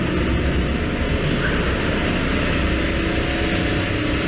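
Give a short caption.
Loud, steady drone of a cargo ship's engine-room machinery running.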